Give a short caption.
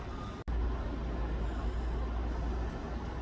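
Heavy construction machinery engine running steadily, a low rumble.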